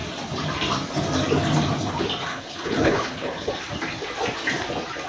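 Pan of pasta boiling on the hob, the water bubbling with many small irregular pops.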